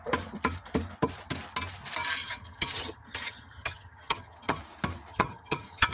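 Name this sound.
stick scraping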